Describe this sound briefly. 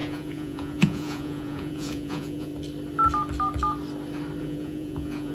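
Smartphone dial-pad touch tones.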